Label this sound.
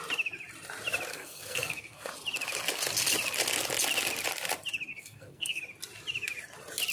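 bird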